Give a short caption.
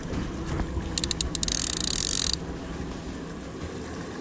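Boat engine running steadily under wind and water noise.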